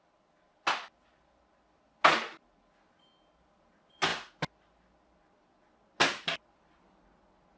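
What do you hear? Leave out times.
A series of quick whooshes from paper aeroplane throws.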